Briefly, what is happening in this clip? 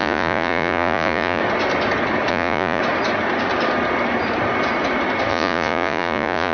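G-scale model trains rolling steadily along the layout's track: a continuous wheel-on-rail rumble with irregular light clicks from the wheels crossing rail joints.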